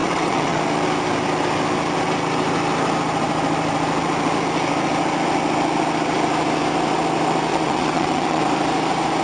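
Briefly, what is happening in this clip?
A 1966 VW Beetle's air-cooled flat-four engine idling steadily, fed from a makeshift bottle fuel tank.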